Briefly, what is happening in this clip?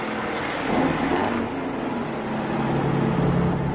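Semi trucks rolling past with their diesel engines running, and truck horns sounding.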